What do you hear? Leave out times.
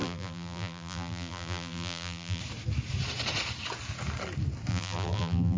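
Rustling and crinkling of a small plastic bag of salt being handled and opened.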